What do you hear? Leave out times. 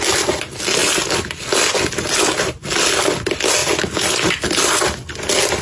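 Hands kneading and squeezing thick slime in a bowl.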